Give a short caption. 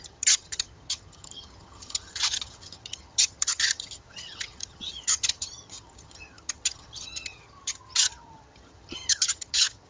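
Orphaned kittens mewing over and over in hungry cries.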